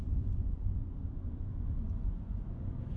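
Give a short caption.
Steady low rumble inside the cabin of a Nissan Kicks e-POWER crossover driving on a concrete test track.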